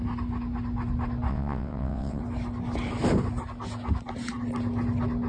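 A dog panting rapidly close to the microphone, with one loud thump about halfway through.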